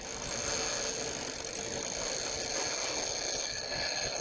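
Shimano Tiagra 130 trolling reel screaming in a steady, high-pitched whine as a fish that has struck the trolled lure strips line off against the drag.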